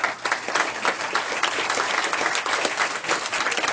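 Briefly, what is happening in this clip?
A small group of people applauding: dense hand clapping that starts suddenly and keeps up steadily.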